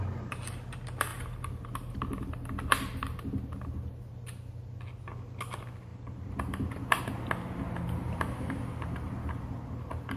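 Phillips screwdriver turning and seating a screw in a standing-desk drive motor's metal housing: scattered small irregular clicks and scrapes of metal on metal.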